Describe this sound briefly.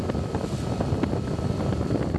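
Vehicle engine and road noise while driving, steady throughout.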